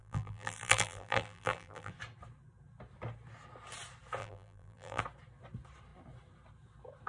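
Handling and page turning of a large hardcover picture book: irregular light taps and clicks, with a soft paper rustle about three and a half seconds in.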